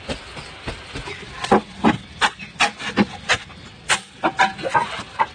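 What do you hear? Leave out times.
Green bamboo being chopped.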